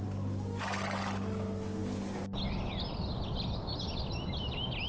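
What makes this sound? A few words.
birds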